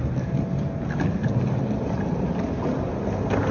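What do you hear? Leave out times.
Steady low background rumble of a large, nearly empty airport terminal's interior.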